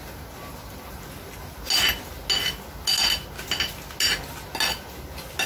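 Cutlery clinking against a dish while eating: quiet at first, then about eight sharp, ringing clinks from about one and a half seconds in.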